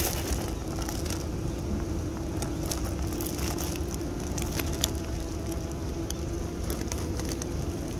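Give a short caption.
Honeybees at a hive feeder, their wings making a steady low hum.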